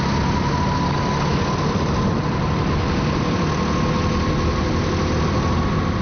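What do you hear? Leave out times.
Racing kart engine running hard around the track, heard from onboard; its pitch rises and falls gently as the kart speeds up and slows for corners.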